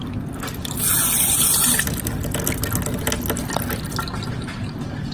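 Water running through a 3D-printed miniature toilet and swirling down its bowl as it flushes, a steady trickling rush with a few small drips.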